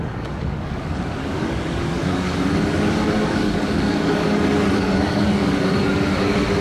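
Four small motors and propellers of a homemade quadcopter running, a steady hum that grows louder over the first few seconds as the craft lifts off the ground.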